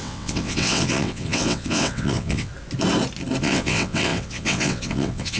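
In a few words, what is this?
pen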